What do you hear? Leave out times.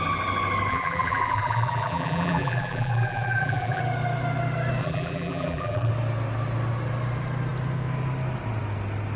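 Fire engine's siren held steady.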